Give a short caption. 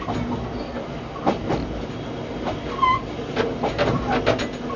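Electric commuter train running on the Meitetsu Komaki Line, heard from the driver's cab: a steady rumble of the running gear with the wheels clicking irregularly over rail joints, and a few short high squeaks.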